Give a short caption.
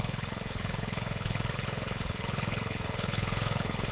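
Walk-behind rotavator's small engine running steadily under load as its tines churn and break up turf in the soil. The drone grows slightly louder as the machine comes closer.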